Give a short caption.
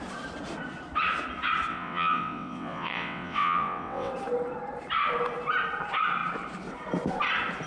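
Jagdterriers barking at game during a wild boar drive.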